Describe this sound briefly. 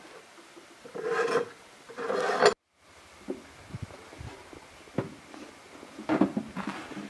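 Short bursts of wood scraping and rubbing: two just before a sudden cut-off.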